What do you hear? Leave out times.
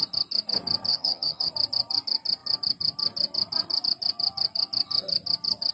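Cricket chirping: a continuous high-pitched trill of fast, even pulses.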